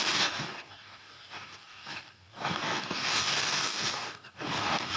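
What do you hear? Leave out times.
Granular chemical fertilizer poured from a woven plastic sack onto a heap on a plastic tarp: a grainy rush of falling granules in several uneven surges, with the sack's plastic rustling and crinkling between them.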